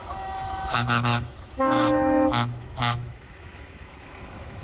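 Truck air horn sounding a string of blasts: three quick toots, a longer blast about two seconds in, then two more short toots, over the low rumble of passing trucks.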